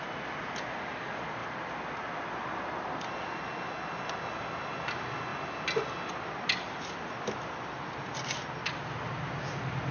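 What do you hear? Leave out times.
Steady outdoor background noise with a few short, light clicks and rustles as a person is moved into a car's driver seat.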